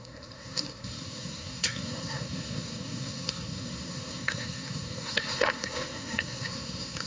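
A few sharp metallic clinks, the loudest about five seconds in, as a small cast-iron Dutch oven's wire bail is settled on the hook of a metal pot hanger, over the low steady sound of the campfire.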